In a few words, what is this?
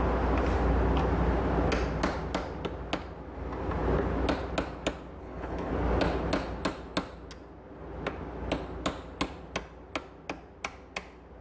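hammer and chisel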